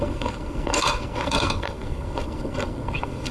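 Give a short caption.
Close-up chewing and biting of crunchy food, a spicy tam sua noodle salad eaten with raw vegetables, with irregular crisp crunches between softer chewing.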